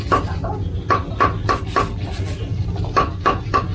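An animal giving short, sharp calls, about three a second, over a steady low hum.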